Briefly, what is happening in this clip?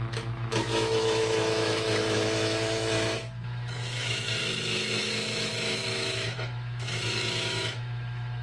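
Harbor Freight 10×18 benchtop mini wood lathe humming steadily at about 1600 RPM with a teak bowl blank on the faceplate.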